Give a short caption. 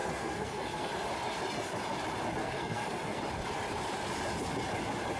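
VL10 Soviet 8-axle DC electric freight locomotive approaching and running past.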